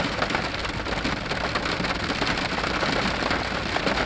St Pierre le Moûtier, N7, Rain and thunderstorm
France, rain, thunderstorm, car, road traffic, binaural
France, 20 May 2011